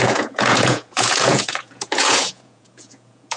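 Hair being handled right beside the microphone: four loud, scratchy rustles in the first two and a half seconds, then only faint small ticks.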